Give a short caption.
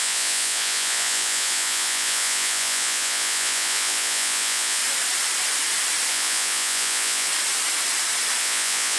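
Waterfall cascading over rock ledges.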